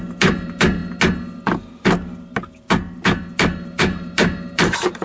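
Hammer blows on a long screwdriver driven against the lip of a stuck spin-on oil filter, a steady run of metal strikes about two and a half a second, each ringing briefly. The filter is stuck fast and is not turning.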